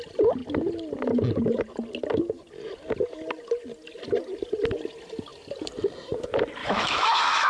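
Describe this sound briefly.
Swimming-pool water heard with the microphone underwater: muffled gurgling and bubbling with many scattered knocks and clicks, under a steady hum.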